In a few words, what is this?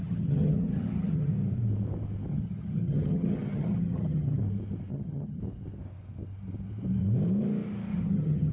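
car exhaust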